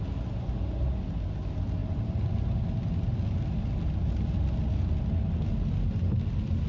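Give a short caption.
Car cabin noise: a low engine and tyre rumble that grows steadily louder as the car pulls away and picks up speed, with a couple of brief knocks.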